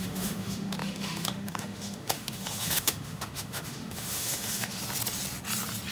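Clear plastic zipper pouches and paper banknotes rustling and crinkling as the pouch pages of a cash-envelope ring binder are handled and flipped, with a few sharper clicks, the loudest about two and two and a half seconds in.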